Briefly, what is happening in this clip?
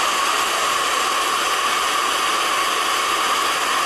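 Steady high turbine whine with hiss from parked Bell AH-1Z Viper attack helicopters.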